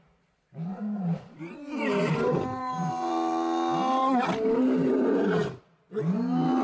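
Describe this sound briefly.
Lions roaring in a territorial bout, a call that answers a neighbouring pride and claims territory. A few low moans build into long full roars, with more than one voice overlapping.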